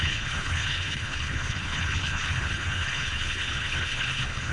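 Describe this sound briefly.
The trike's Rotax 912 ULS four-cylinder four-stroke engine and three-bladed propeller running steadily in flight. A constant low drone sits under an even, loud rushing hiss.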